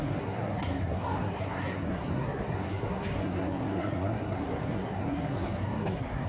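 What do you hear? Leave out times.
A chef's knife slicing raw chicken breast on a plastic cutting board, with irregular light taps of the blade against the board, over a steady machine hum throughout.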